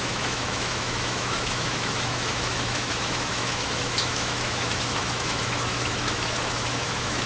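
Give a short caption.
Steady rain, a dense even hiss with scattered faint drop ticks over a low steady hum.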